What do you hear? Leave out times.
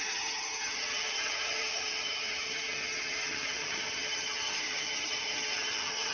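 Handheld electric blower switching on, its motor spinning up in a moment to a steady hum with a rush of air, blowing on the rain-wet wiring and compressor of a refrigerator to dry them.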